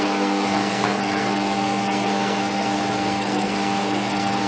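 Steady electrical hum with a layer of hiss: room tone. A faint higher tone joins about half a second in.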